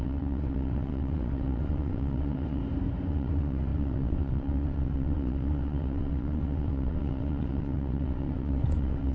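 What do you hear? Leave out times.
Car driving at a steady speed: continuous road and engine rumble with a steady low drone.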